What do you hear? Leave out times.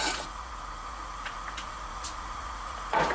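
A few light knocks of a knife and metal frying pan handled over a wooden cutting board.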